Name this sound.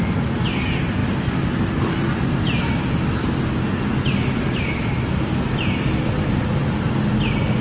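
bird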